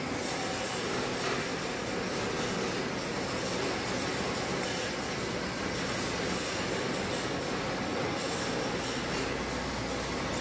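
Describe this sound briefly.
PVC wire-coating extrusion line running: a loud, steady mechanical din with a faint constant whine in it.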